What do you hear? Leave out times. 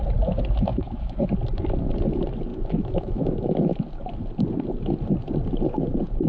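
Underwater water noise, muffled and low. Water moving.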